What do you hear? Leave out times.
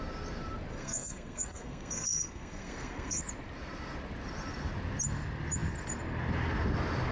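Street traffic and road noise heard while cycling.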